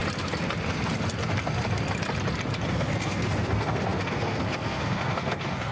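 Miniature steam train passing close: the coaches roll by with a dense run of wheel clicks and rattles over the track, while the steam locomotive works hard up ahead.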